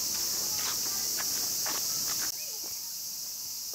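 Cicadas in a loud, steady, high-pitched chorus. About two-thirds of the way through it drops abruptly to a somewhat quieter level.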